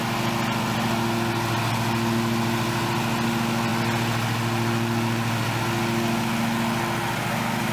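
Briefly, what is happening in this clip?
Craftsman GT6000 lawn tractor's Kohler 725cc two-cylinder gas engine running steadily.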